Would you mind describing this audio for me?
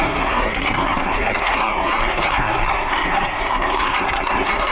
This is a combination I put together for a nuclear holocaust themed sleep video I did that mostly features the sound of a Geiger counter, radio static, and wind. I tried to pull sounds together that gave a real post-apocalyptic ambience.